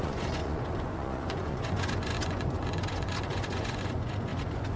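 Steady low rumble of a taxi cab driving, its engine and road noise heard from inside the cab.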